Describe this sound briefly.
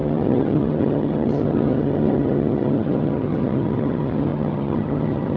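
Steady cabin noise of the Shanghai Maglev, a Transrapid magnetic-levitation train, running at high speed: an even rush with a faint steady high tone through it.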